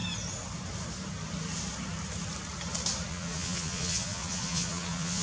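Steady outdoor background noise with a constant low hum, and a few faint brief hissing rustles.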